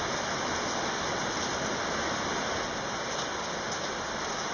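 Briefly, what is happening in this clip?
Heavy rain pouring down in a thunderstorm: a steady, dense hiss with a few sharp drop hits standing out here and there.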